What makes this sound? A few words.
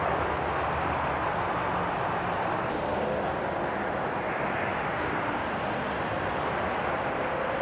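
engine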